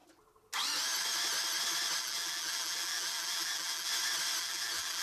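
Yanmar marine diesel engine cranking on its starter motor without catching, a steady mechanical grind that starts suddenly about a second in. The starter turns the engine over at about half the speed it should, too slow to start it.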